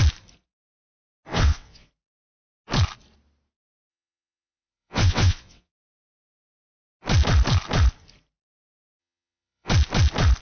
Sound effects > Objects / House appliances
TMNT 2012 inspired punch with bones cracking 05302025 FINAL
custom tmnt 2012 inspired punching sounds with bone breaking sound.
karate, impact, battle, crack, combat, brawler, bones, break, bradmyers, hit, decking, TMNT, body, fighter, jeffshiffman, punch, flesh, kick, kicking, martialarts, fight, fist, boxing, attack, brawl, crunch, punching, fighting, kung-fu